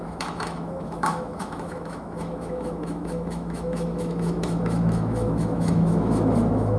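Ratcheting driver clicking in a steady run of quick, even clicks as rocker cover nuts are wound down on an engine, with one sharper click about a second in.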